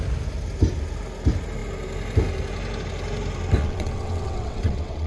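The engine of a white Lada 2107 sedan runs steadily at low revs. A few dull knocks come through at uneven intervals.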